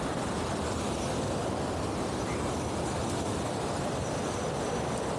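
Steady roar of a rushing mountain stream and waterfall.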